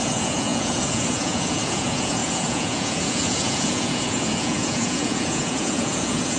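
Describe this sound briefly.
Aircraft engines running: a steady roar with a thin, high, steady whine over it.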